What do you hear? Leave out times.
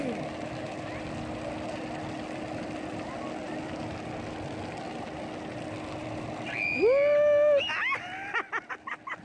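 A steady outdoor hum and noise bed.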